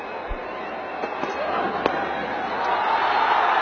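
Cricket ground crowd noise, with a sharp crack of bat on ball about two seconds in. The crowd then swells as the shot runs away for a boundary four.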